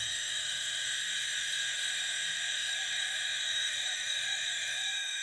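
Portable tyre inflator's electric compressor running steadily as it pumps up a car tyre, sped up fourfold so it comes out as a steady high-pitched buzz.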